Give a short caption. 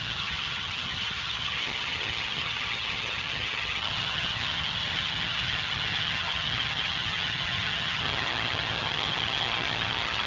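Steady splashing of a garden koi pond's small waterfall into the pond.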